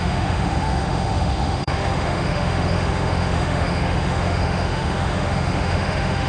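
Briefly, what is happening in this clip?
Rice combine harvester's engine running steadily with a low, even drone.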